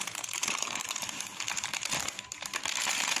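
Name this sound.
snack packet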